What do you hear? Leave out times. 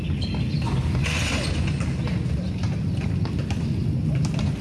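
Scattered footfalls and shoe scuffs of people skipping and kicking on a rubber running track, over a steady low rumble, with a few short bird chirps.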